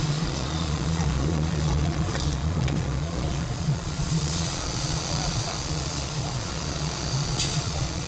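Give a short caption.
Car engine and road noise heard from inside the cabin while driving slowly, a steady low rumble.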